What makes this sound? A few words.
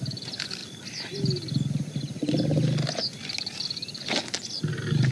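tiger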